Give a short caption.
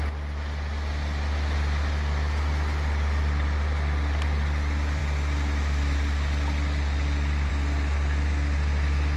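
New Holland 6050 tractor's diesel engine running steadily under load, pulling a four-furrow plough: a constant deep hum with no change in pitch.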